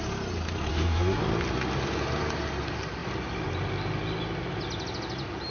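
Car engines running as the vehicles pull away: a low engine rumble that swells about half a second in, then slowly fades.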